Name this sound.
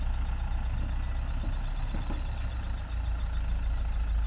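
vehicle engine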